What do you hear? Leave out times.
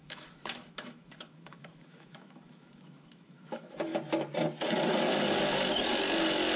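Cordless drill with a step drill bit boring a port hole through the steel lid of an ammo can.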